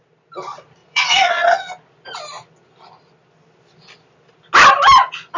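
Dogs barking and crying: a drawn-out, yelping cry about a second in, then a quick run of sharp, loud barks near the end. These are hospitalized dogs in their kennels calling out for attention.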